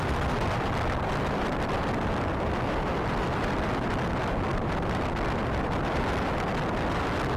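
Wind buffeting the phone's microphone outdoors: a loud, steady rush of noise with no distinct tone or event in it.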